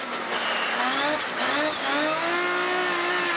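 BMW Compact rally car's engine at full throttle, heard from inside the cabin. The revs drop sharply as it changes up near the start and again just before one and a half seconds in, climb after each shift, then hold high over the crunch of the gravel under the tyres.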